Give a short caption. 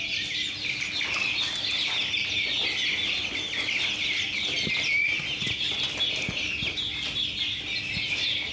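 A flock of young Australorp chickens peeping and cheeping together, a dense chorus of short high calls.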